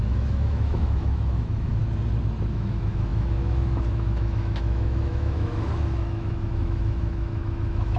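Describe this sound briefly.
Ford Bronco Sport engine running at low speed as the SUV crawls over a rough dirt trail, with occasional knocks and clicks.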